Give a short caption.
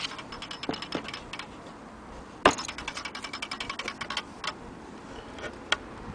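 Antique mantel clock's movement clicking rapidly in stretches that stop and start, with a few sharper, louder knocks.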